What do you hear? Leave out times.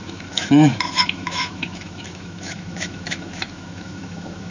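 Eating a ramen hot pot: chopsticks and spoon clicking against the pot and bowl, chewing, and several louder bursts of slurping noodles and broth.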